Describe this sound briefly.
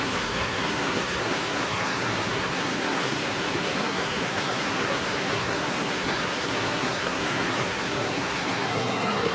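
Rushing water of a forest stream, a steady even hiss.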